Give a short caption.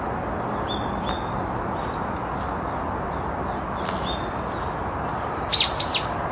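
Birds calling with short, high-pitched chirps and trills now and then over a steady outdoor rushing background.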